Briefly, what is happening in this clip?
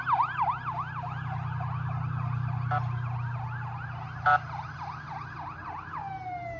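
Fire engine sirens passing close by. A wail sweeps down.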